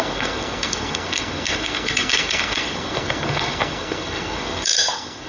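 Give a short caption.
Spark gap of a homemade EMP generator, a taser's high-voltage supply driving a copper coil, firing in three short bursts of sparking.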